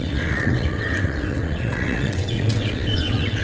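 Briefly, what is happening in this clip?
House sparrows chirping in quick, busy calls, with scattered sharp taps as a sparrow pecks seeds off a hard ledge, over a steady low background hum.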